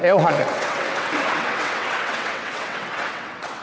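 Audience applause in a hall: it starts right after a short vocal phrase, holds steady, and tapers off near the end.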